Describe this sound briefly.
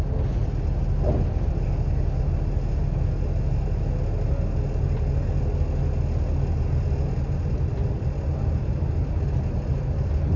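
Scania L94UB bus's 9-litre turbocharged inline-six diesel (Scania DSC9) running with a steady low rumble.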